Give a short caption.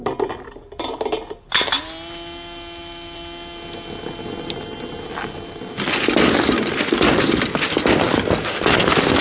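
Car parts knocking into one another in a chain reaction. First a few light clicks and taps.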